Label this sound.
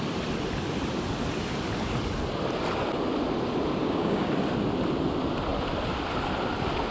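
spillway water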